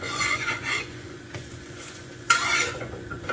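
A slotted metal spatula scraping against a frying pan twice, briefly each time, as French toast is worked in the pan, with a few small clicks near the end and faint sizzling underneath.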